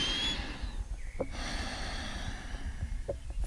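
A woman taking a slow deep breath to demonstrate it: a short breathy intake with a faint whistle at the start, then a longer soft breath out from about one and a half seconds in.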